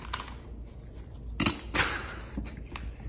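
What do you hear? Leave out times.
A cat crunching dry kibble from a bowl: irregular crunches.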